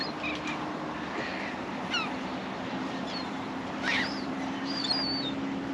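Seabirds feeding over a fish shoal, giving short, scattered high squeals and chirps that slide up or down in pitch. There is a sharp click near the start and a steady low hum underneath.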